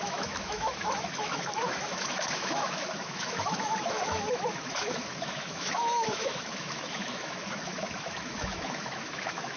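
Shallow rocky stream running, with water splashing and sloshing as a person lunges and grabs with her hands in it, a few sharp slaps among them. Short wavy pitched calls come and go over the water.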